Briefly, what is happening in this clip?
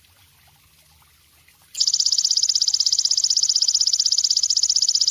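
Belalang kecek katydid (bush cricket) stridulating: a fast, buzzing, high trill at a steady pitch.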